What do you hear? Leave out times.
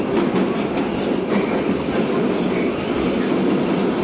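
A Moscow Metro train running through a tunnel, heard from inside the car.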